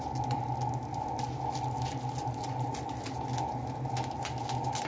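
Scissors snipping through plastic cling film and the film crinkling: a run of short sharp clicks and rustles over a steady background hum.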